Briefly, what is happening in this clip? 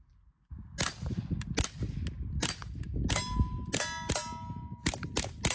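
Suppressed Taurus TX22 Compact .22 LR pistol firing shot after shot at an uneven pace.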